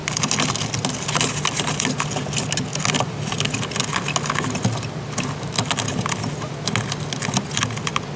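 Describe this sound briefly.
A dense run of small clicks, taps and crackles from hands working on the exposed inside of a BMW E46 car door: plastic trim, clips and the door's plastic sheet being handled, with a few sharper taps, over a steady low hum.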